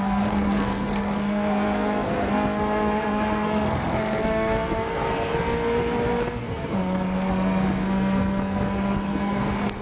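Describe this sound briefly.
In-cabin sound of a race Mazda MX-5's four-cylinder engine under hard acceleration on track.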